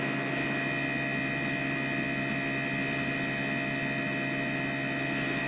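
ASNU injector test bench running a static flow test, an injector held wide open spraying test fluid into a measuring cylinder: a steady electrical hum with a constant high whine.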